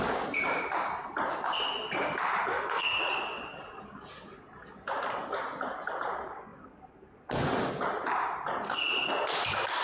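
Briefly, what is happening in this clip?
Table tennis ball clicking off the bats and the table in a rally, with runs of lighter bounces between points and a few sharper, louder hits.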